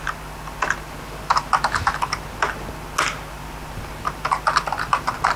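Typing on a computer keyboard: scattered single keystrokes at first, then a quicker run of keystrokes in the last second and a half.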